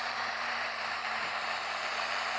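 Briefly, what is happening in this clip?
Large John Deere tractor's diesel engine running steadily while pulling a tillage implement through soil, growing louder as it approaches and draws alongside.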